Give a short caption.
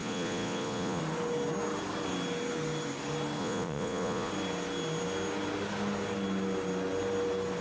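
Bagless upright vacuum cleaner running steadily on carpet: a constant motor hum with a high whine over even rushing airflow, as it is pushed back and forth.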